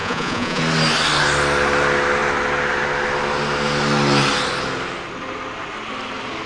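A motor vehicle passing on the highway. Its engine hum and tyre noise build, are loudest a little after four seconds in, then fade.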